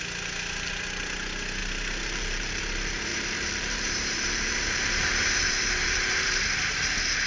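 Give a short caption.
Go-kart engine heard onboard at racing speed, its pitch rising and falling with the throttle through the corners, over a steady hiss of wind and spray from the wet track.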